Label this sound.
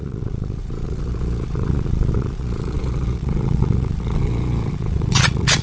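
cat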